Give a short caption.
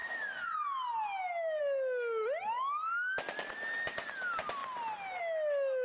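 Police siren wailing in slow cycles.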